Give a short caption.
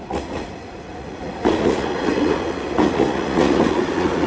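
A JR West 103 series electric train passes over the level crossing, its wheels clacking over the rail joints on a steady rumble.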